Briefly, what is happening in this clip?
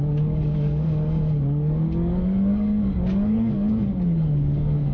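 VW Golf 3 GTI rally car's engine heard from inside the cabin, driving hard.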